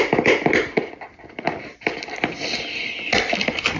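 Cardboard product box being handled and opened by hand: a quick run of taps and knocks in the first second, a short lull, then scattered light taps and one sharp knock near the end.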